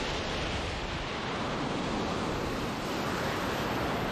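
Ocean surf breaking and washing in white foam over and around rocks, a steady rushing wash.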